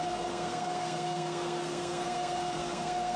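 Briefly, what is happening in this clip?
CNC router spindle motor running at speed with a steady high whine.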